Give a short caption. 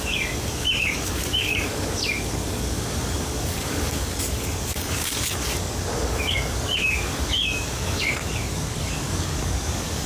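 Small birds chirping in short clusters over quiet outdoor ambience.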